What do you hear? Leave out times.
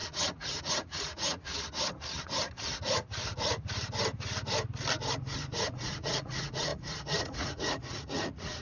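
Freshly file-sharpened crosscut hand saw cutting through a square wooden post.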